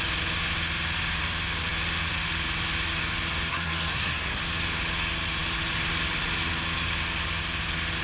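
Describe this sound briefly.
Piper PA-18 Super Cub's piston engine and propeller droning steadily in flight, heard from inside the cockpit.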